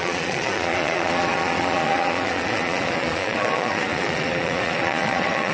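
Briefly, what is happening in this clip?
MTH O-gauge model trains running on three-rail track: a steady rumble and wheel clatter.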